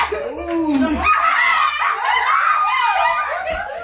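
A group of people laughing and calling out over one another, several voices at once in a small room.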